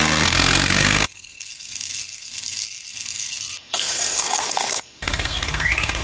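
A quick string of short cuts of small motors and model-tractor engine sounds, each switching off abruptly: a loud pitched engine drone, a quieter whirring stretch, a brief harsh burst, then a low engine rumble.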